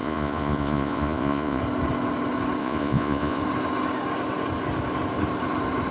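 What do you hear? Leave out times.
Sur-Ron X electric dirt bike's motor and chain drive whining steadily while riding, with scattered short knocks. Late on, after a louder thump, the whine falls in pitch as the bike slows down.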